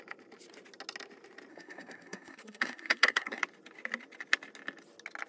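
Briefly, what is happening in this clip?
Plastic covers of an RV power distribution panel being handled, fitted and screwed into place with a screwdriver: irregular clicks, knocks and scraping of plastic on plastic.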